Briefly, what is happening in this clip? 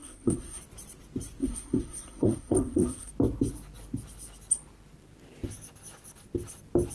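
Whiteboard marker writing words by hand, squeaking and tapping against the board in short, irregular strokes.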